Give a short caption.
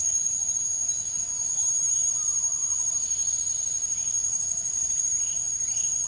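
Insects trilling steadily at a high pitch over low background noise, with a few faint short chirps.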